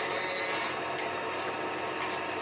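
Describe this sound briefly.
A pneumatic nail gun firing nails into thin bent-wood chair slats: about a dozen sharp snaps, irregularly spaced.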